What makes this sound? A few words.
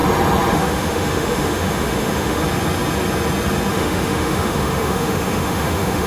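aircraft cockpit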